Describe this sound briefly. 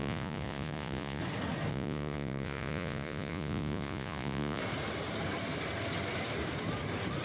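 Ride-on amusement 'bullet train' running: a steady, loud rumble with rattling and clatter that holds without pause.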